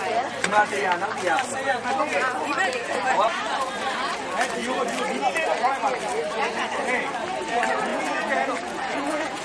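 Several people talking at once, their voices overlapping in steady group chatter.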